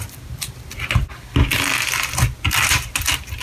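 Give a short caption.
Floam slime packed with tiny styrofoam beads crackling and crunching as hands poke, press and stretch it: an irregular run of small pops and crinkles that comes and goes with each squeeze.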